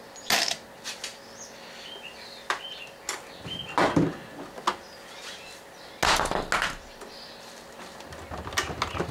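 Scattered knocks and clanks from a stripped-down front-loading washing machine's steel cabinet and parts being handled, with a cluster of louder clanks about two-thirds of the way through.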